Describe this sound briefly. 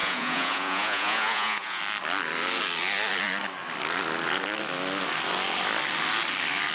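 Several motocross bikes racing on a dirt track, their engines revving up and down over one another as they ride through the jumps.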